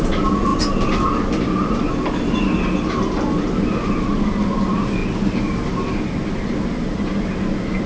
workum, het zool: marina, berth h - the city, the country & me: marina, aboard a sailing yacht
wind flaps the tarp, voices outside
the city, the country & me: july 18, 2009
Workum, The Netherlands, 18 July 2009, 13:37